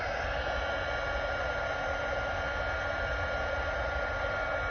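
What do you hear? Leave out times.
Electric heat gun running steadily, blowing hot air to shrink heat-shrink tubing over wire splices: a continuous rush of air with a steady high whine in it.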